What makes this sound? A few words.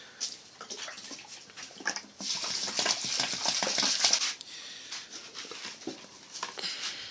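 pouring water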